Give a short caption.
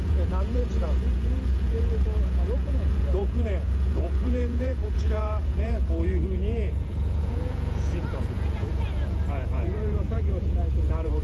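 Isuzu Piazza's G200 DOHC four-cylinder engine idling steadily and evenly, a constant low drone, with people talking in the background.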